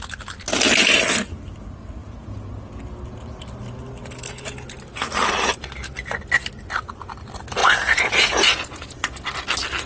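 Shards of broken green glass beer bottle clinking and scraping as they are picked up and handled, in several short bursts with scattered small clicks between.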